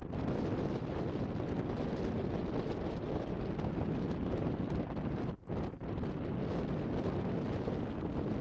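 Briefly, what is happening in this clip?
Strong wind buffeting the microphone: a loud, steady rushing, with a few short dips in level.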